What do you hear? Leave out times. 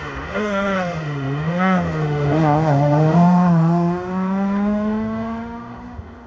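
Historic rally car's engine driven hard past at close range.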